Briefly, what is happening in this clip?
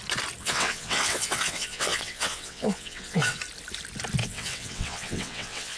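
Water pouring and trickling.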